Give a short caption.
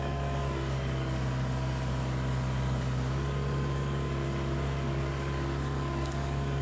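Backhoe engine running steadily at a constant speed.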